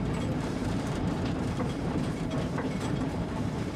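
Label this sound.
steam locomotive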